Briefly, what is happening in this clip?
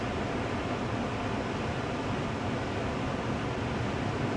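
Water discharging through a concrete dam's open spillway gates: a loud, steady rush.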